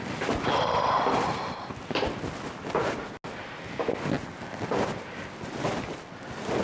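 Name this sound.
footsteps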